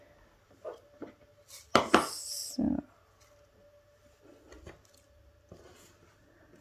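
Plastic tub of small foam beads rattling as it is moved, ending in a dull knock as it is set down on a wooden table about three seconds in; light handling clicks before and after.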